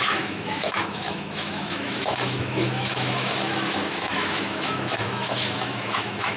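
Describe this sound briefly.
Wooden spoon stirring roasted semolina with ghee in a pan: irregular scrapes, rustles and light taps of the spoon against the pan.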